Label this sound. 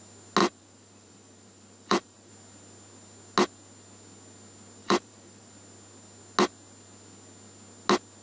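metronome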